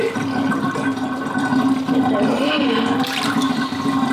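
Bath water splashing and running in a bathtub as a wet puppy is lathered by hand, with a steady hum underneath.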